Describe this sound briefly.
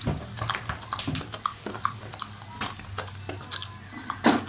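A dog gnawing and crunching on a chew, with irregular sharp crunches and clicks.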